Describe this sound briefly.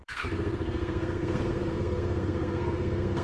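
A KTM RC sport bike's single-cylinder engine.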